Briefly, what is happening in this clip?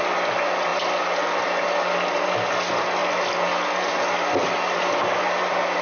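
Small electric self-priming transfer pump running with a steady hum, pumping heating oil out of an old oil tank through a hose into barrels.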